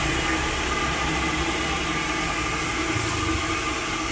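Batter-coated tempe slices deep-frying in a wok of hot oil: a steady sizzle, with a low rumble underneath.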